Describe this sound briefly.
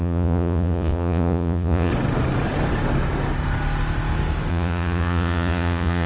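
Quad bike (ATV) engine running while being ridden over sand, its pitch rising and falling with the throttle, with wind rushing over the microphone.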